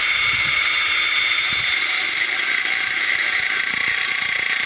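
Makita angle grinder with a cutting disc plunge-cutting into sheet steel: a steady high-pitched whine over a grinding hiss, the motor held at an even speed throughout.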